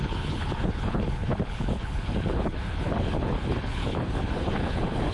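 Wind buffeting the microphone of a camera on a moving road bicycle: a loud, steady, rough rushing with ragged gusts.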